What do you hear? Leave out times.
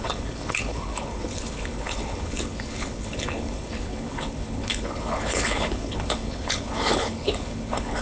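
Close-miked eating of rice and curry by hand.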